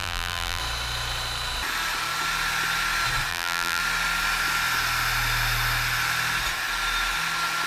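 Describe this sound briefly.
A few sharp metal clinks as rusty meat-grinder parts are handled in a plastic tub of liquid.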